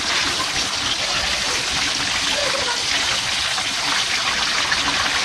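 Chicken and vegetable skewers frying in hot oil in a wok, a steady sizzle.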